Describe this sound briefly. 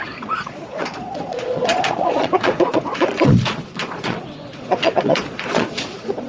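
A flock of chickens clucking in rapid runs of calls. A few dull knocks come now and then.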